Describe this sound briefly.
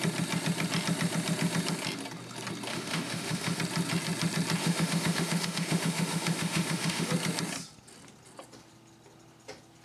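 Kenmore zigzag sewing machine running and stitching fabric with a rapid, even rhythm.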